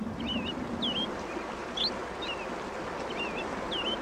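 Stream water running over shallow riffles, with a small bird giving short, quick high chirps several times.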